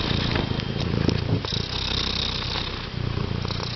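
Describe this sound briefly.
Domestic cat purring steadily.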